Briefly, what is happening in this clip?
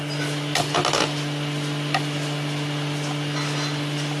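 A few metal clinks and knocks.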